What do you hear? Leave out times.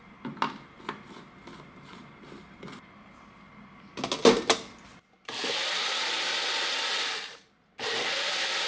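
Plastic clicks and a clatter as the cup is set onto a Magic Bullet personal blender.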